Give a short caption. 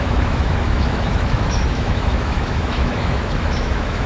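Outdoor ambience: a steady low rumble of wind and background noise, with wild birds calling.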